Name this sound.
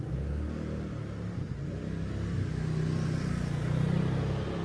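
motor vehicle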